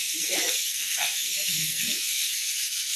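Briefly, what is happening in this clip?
Steady sizzling hiss of food cooking in a pot on the stove.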